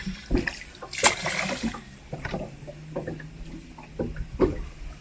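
Handling noise aboard a PVC inflatable boat during an aggressive jigging retrieve with a spinning rod: scattered knocks and rubbing against the boat with small water sounds. A low steady hum comes in about halfway.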